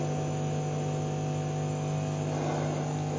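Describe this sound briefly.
Steady low electrical hum with a faint, steady high-pitched tone above it: background room tone.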